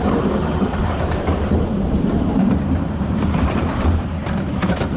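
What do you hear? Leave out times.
Miniature railway train running along its track, heard from on board: a steady running noise of wheels on rails, with scattered clicks and knocks.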